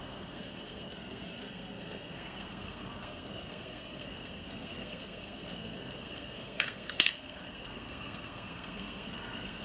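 Steady mechanical hum with a thin high whine, like a running fan, with two short clicks about six and a half seconds in.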